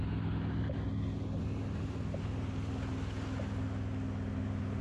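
Steady low hum of a boat motor running, with wind on the microphone; a single knock about a second in.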